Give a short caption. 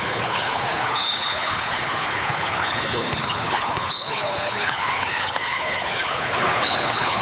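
Volleyball play in a large echoing hall: balls being struck and bouncing, sneakers squeaking on the court surface in short high chirps, and a steady din of players' and spectators' voices.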